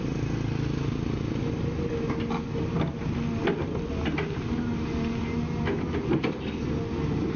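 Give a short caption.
CAT 320D2 hydraulic excavator's diesel engine running steadily under digging load, with scattered knocks and clanks as the steel bucket breaks up old asphalt and dirt.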